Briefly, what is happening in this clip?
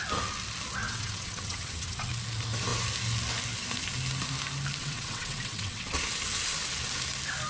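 Brine basted over goat meat on a hot charcoal grill, sizzling.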